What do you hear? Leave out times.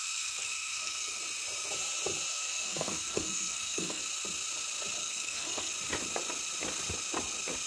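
Steady chorus of forest insects ringing in several high pitches, its loudness jumping suddenly up and down a few times.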